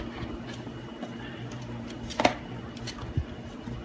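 Plastic cover of an ultrasonic essential oil diffuser being handled on its base, with a sharp click at the start and another about halfway through as it locks into place.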